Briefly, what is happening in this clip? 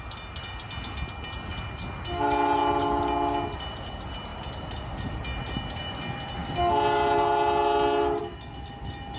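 ALCO RS-11 diesel locomotive's air horn blowing the grade-crossing signal as the train approaches: two long blasts, a short one.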